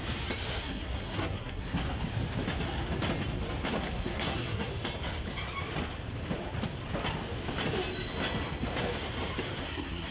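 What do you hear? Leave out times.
Freight train cars rolling past: a steady rumble of wheels on rail, with clicking over rail joints and brief high-pitched wheel squeal now and then.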